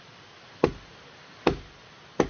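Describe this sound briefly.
Hand work on wood.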